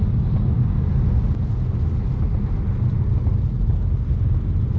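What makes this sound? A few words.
boat engine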